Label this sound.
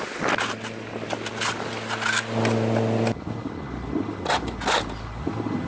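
car engine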